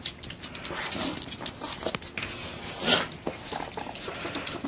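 Guinea pigs moving about on a wooden floor: quiet, irregular patter and scuffs of small feet, with a short low guinea pig call near the end.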